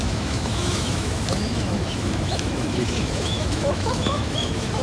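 Scattered short chirps of small birds over a steady low background rumble.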